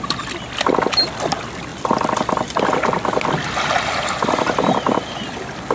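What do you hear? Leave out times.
Gentoo penguin chick begging: several bursts of rapid, squeaky chattering calls, with small high chirps between them, over faint lapping water.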